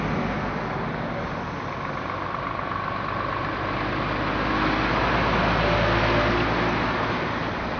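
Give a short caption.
Articulated lorries' diesel engines and tyres on the road as they go round a roundabout. The sound eases off after the first lorry.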